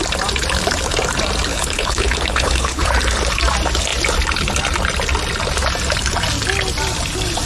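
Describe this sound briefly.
Water trickling steadily from a bamboo spout into a stone water basin, with voices in the background.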